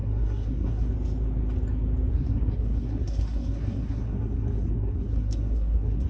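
Steady low hum and rumble of a running car heard inside its closed cabin, with faint chewing and a brief crackle near the end.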